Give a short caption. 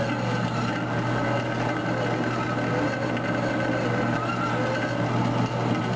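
Vertical band saw running steadily while a metal block for a sinker mould is fed by hand into the blade. A constant hum with wavering ringing tones over it.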